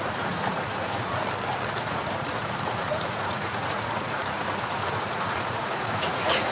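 Irregular crackling and sharp ticks over a steady hiss while molten aluminium is poured from a crucible into a sand mould.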